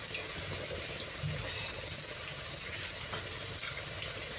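Sliced onions sizzling in hot oil in an iron kadhai, a steady hiss. There is a sharp tick about a third of a second in and a fainter one about three seconds later.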